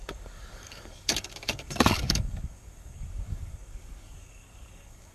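Handling noise from fishing gear in a small inflatable boat: a short run of clicks and rattles about a second in, over a low rumble of movement on the mic.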